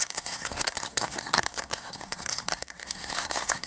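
Foil trading-card booster pack crinkling and tearing as it is pulled open by hand, a dense run of crackles.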